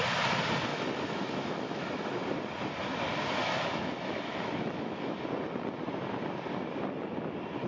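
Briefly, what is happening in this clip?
Boeing 737-400 freighter's CFM56 turbofan engines on the landing rollout.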